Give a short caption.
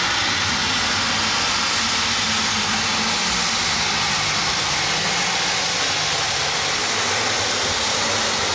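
Light super stock pulling tractor under full power, its turbocharged alcohol-burning engine running loud and steady with a high, held turbo whine over the roar.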